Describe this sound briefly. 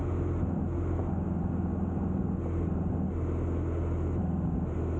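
Motorcycle engine running at a steady cruise, its low hum holding even with slight rises and falls in pitch, over a constant rush of wind and road noise.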